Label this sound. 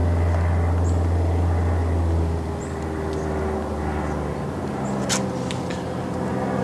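engine cover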